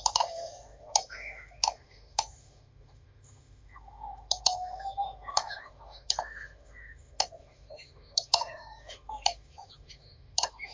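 Computer mouse clicking: about a dozen short, sharp clicks at uneven intervals, over a faint steady low hum.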